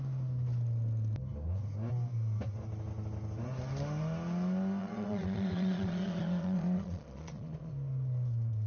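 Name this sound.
car engine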